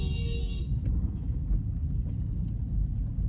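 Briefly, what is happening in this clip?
Steady road rumble inside a moving car's cabin.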